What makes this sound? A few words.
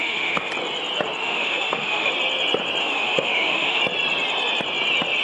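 fireworks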